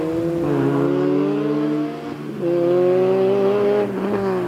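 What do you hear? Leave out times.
Peugeot 106 group N 1600 class car's four-cylinder engine revving hard, its pitch rising and falling over and over with quick lifts and gear changes as it is driven through a slalom.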